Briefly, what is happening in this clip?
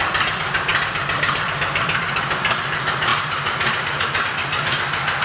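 1999 Harley-Davidson Road King's Twin Cam 88 V-twin, fitted with aftermarket pipes. A click as the ignition is switched on and a short quiet pause.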